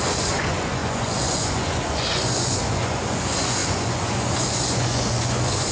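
Insects calling outdoors in high-pitched buzzy pulses, about one a second, over a steady low hum.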